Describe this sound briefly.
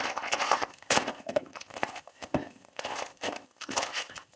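A bar of dry mud crumbling and crunching in the hands, with dry crumbs and dirt falling into a plastic tub. Later, hands squeeze and sift the loose dry dirt, giving irregular crackles and crunches.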